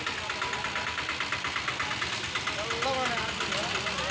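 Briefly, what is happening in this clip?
A vehicle engine idling.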